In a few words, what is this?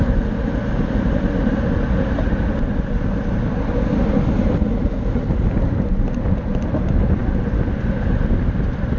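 wind noise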